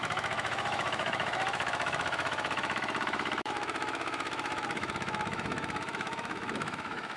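Single-cylinder diesel engine of a Kubota two-wheel walking tractor running hard with a fast, steady chugging beat, pulling a loaded rice trailer through deep mud. The sound breaks off for an instant about halfway through, then the engine carries on.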